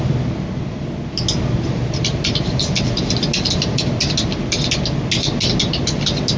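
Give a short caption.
Computer keyboard typing.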